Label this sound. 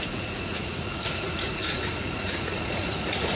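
footsteps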